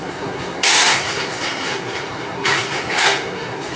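Short kitchen handling noises as dishes are moved: one brief rush of noise about half a second in, and two more close together around two and a half seconds in.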